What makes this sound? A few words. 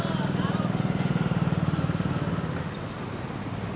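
motorcycle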